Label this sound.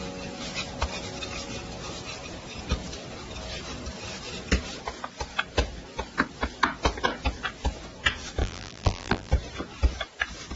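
rolling pin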